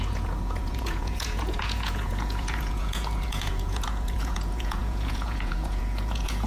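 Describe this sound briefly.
Two shih tzus chewing hard dry kibble, with irregular crunches and sharp clicks scattered throughout.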